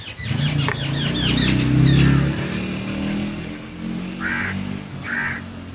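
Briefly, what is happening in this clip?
Birds chirping.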